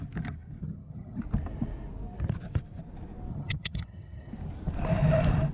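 Handling noise of a plastic USB charger adapter, charging cable and power strip on a desk: scattered clicks and taps, with a louder scraping rustle lasting about a second near the end.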